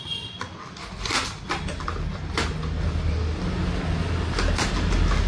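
Cardboard packaging being opened and handled: an inner box slid out of its sleeve, with a few sharp clicks and taps, the loudest about one and a half seconds in, over a low hum.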